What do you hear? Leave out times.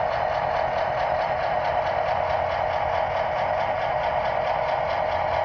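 Model diesel locomotive running slowly along the track: a steady mechanical whir from its motor, gears and wheels.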